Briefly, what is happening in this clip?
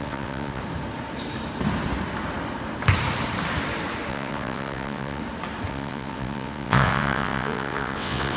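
A table tennis ball clicking back and forth off the paddles and table during rallies, with a few louder knocks.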